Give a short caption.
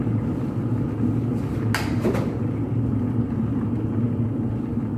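A steady low mechanical hum.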